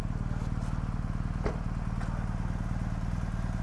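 Motorcycle engine running at a steady speed with an even, fast firing pulse, and a light click about one and a half seconds in.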